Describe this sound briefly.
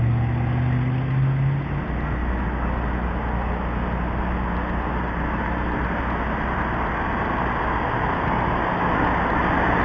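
A car going past.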